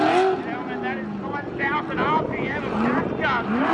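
Supercharged engine of a Holden VK Commodore revved hard again and again through a burnout, its pitch climbing and dropping several times, with the rear tyres spinning in smoke.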